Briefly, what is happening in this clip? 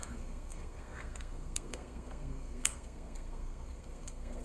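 Small clicks and scrapes of a thin screwdriver and wire ends being worked into low-voltage screw terminals.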